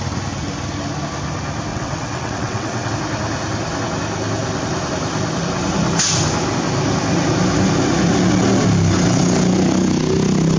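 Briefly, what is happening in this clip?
Heavy diesel engine of a truck or equipment running steadily.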